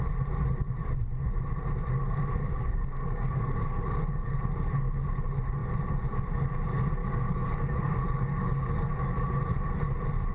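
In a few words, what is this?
wind noise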